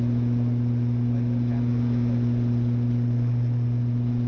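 Fokker 50 turboprop engine and propeller running with a steady, unchanging drone, heard from inside the cabin beside the engine: a loud, deep hum with a strong steady pitch.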